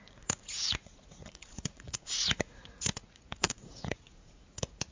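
Plastic lip gloss tube and applicator wand handled close to the microphone: a series of sharp clicks and a couple of short, high scraping swishes.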